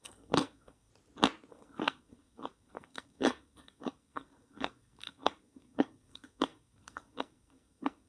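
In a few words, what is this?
chalk chewing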